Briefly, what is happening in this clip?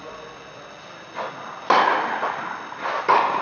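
Tennis balls struck by rackets in a rally.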